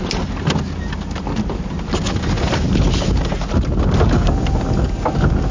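Low rumble of a vehicle heard from inside its cabin, mixed with wind on the microphone, with scattered short knocks and clicks, a little louder in the second half.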